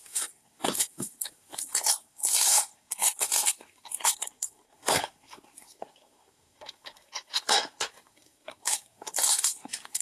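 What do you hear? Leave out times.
A small cardboard box is opened and its foam packaging is pulled out, giving irregular rustles, scrapes and clicks.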